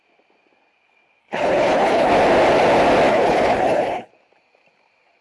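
Hot air balloon propane burner firing in one blast of nearly three seconds, a loud steady rush of flame that starts and cuts off abruptly, heating the envelope for a small hop off the ground.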